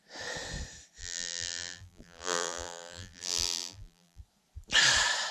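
A hiker breathing hard: about five heavy, noisy breaths roughly a second apart, winded after a steep climb.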